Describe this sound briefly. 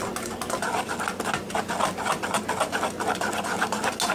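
Wire whisk clicking and scraping rapidly against a stainless steel bowl as thick, boiled-down maple syrup, cooled to 175 degrees, is beaten until it lightens for maple candy.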